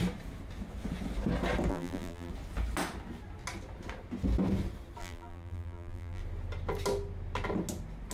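Cardboard box and packing rustling and scraping as a heavy chop saw is lifted out and handled, with irregular knocks and one dull thump about four seconds in, the loudest sound.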